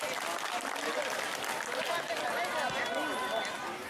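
A crowd applauding, the clapping thinning out after about two seconds, with voices of the crowd underneath.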